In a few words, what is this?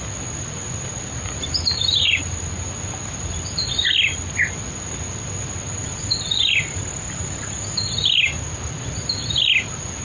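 bird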